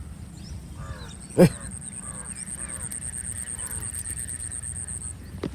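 A bird calling a series of short falling calls, about two a second, over a steady high-pitched insect drone. One sharp knock sounds a little under one and a half seconds in.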